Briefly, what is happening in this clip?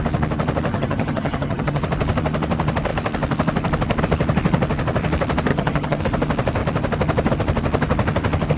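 Helicopter running steadily, its rotor blades making a rapid, continuous chop over a steady engine hum.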